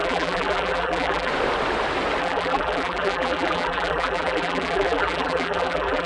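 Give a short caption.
A steady rushing noise, even and unchanging throughout, with no tones or rhythm in it.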